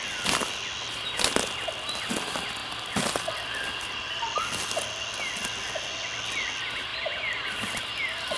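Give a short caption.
Rainforest ambience: a steady high insect drone.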